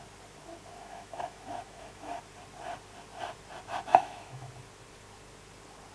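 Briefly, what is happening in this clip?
Kitchen knife cutting through a crisp green apple.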